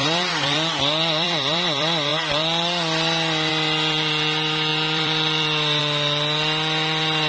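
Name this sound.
chainsaw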